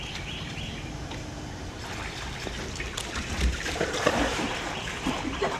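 Shallow pool water splashing and trickling as a husky wades through it, a little louder about three and a half to four and a half seconds in.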